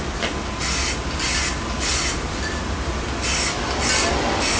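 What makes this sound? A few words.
spray can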